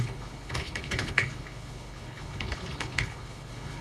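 Typing on a computer keyboard: a few short runs of key clicks, with a pause of about a second in the middle.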